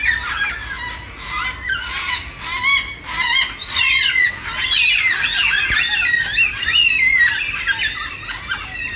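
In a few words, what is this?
parrot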